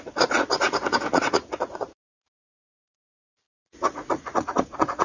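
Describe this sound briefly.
A coin scraping the coating off a paper scratch card in quick back-and-forth strokes.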